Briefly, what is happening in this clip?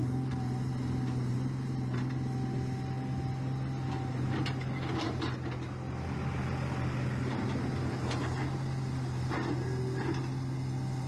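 A large engine running steadily at a fixed pitch, with brief high whines and scattered knocks and clanks.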